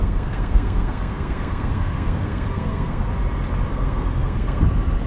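City street ambience: a steady low rumble of traffic with a faint continuous hum.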